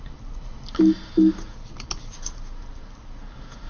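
A few light, scattered clicks from someone working a computer while the slide changes. About a second in there are two short low tones close together, over a faint steady low hum.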